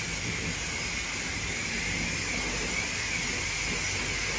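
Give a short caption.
High-pressure car-wash wand spraying water onto a soapy car body: a steady hiss of the jet against the panels.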